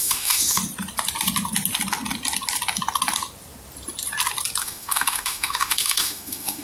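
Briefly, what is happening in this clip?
A whisk beating beer batter in a plastic bowl.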